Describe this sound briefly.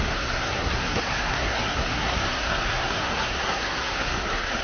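Small woodland stream rushing and splashing down a rocky cascade: a steady, even rush of water.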